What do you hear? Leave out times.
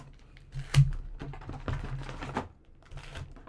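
Hands opening a cardboard box of trading cards and lifting out the foil-wrapped card packs: rustling packaging, crinkling wrap and irregular clicks and taps.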